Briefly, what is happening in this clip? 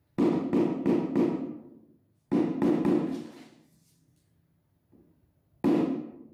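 Rubber mallet tapping a large porcelain floor tile down into its bed of mortar, setting it level and in line.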